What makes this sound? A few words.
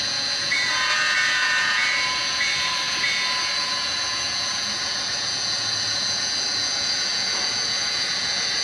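model locomotive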